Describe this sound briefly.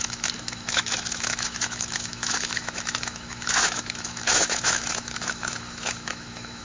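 Handling of a trading-card pack.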